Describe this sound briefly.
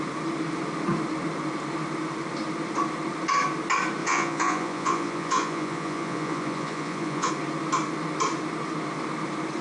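Sharp, separate clinks of a kitchen utensil against a metal pot or bowl.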